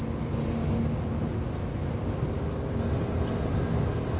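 Car driving on the road, heard from inside the cabin: a steady low rumble of engine and tyre noise with a faint steady hum.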